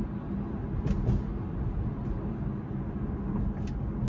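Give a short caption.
Road and tyre noise inside a moving Tesla electric car's cabin: a steady low rumble with no engine sound, with a few faint clicks.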